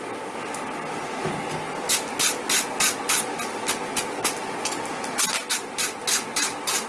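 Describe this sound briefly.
Hand hammer forging a red-hot mild-steel chain link on an anvil, including over the horn.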